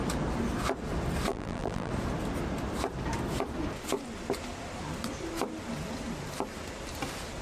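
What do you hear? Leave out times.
Long kitchen knife cutting watermelon into cubes on a wooden cutting board: about a dozen sharp knocks of the blade striking the board, irregularly spaced.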